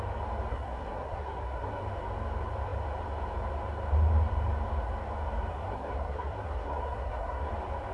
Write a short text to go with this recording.
contact microphones on a fence near dam